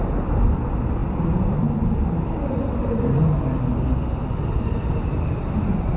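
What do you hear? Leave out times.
Steady city street traffic: cars, pickups and motorbikes passing.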